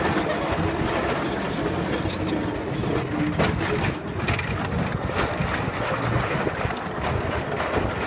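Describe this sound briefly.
Roller coaster cars running along their rails: a steady rumble and rattle with a few sharp knocks.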